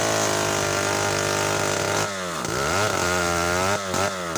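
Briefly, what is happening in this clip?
Large Stihl two-stroke chainsaw cutting through a thick felled tree trunk.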